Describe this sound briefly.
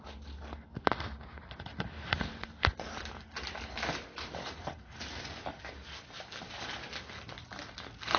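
A bag and candy wrappers being rummaged through and handled: irregular crinkling and rustling with scattered sharp crackles, a few louder snaps standing out.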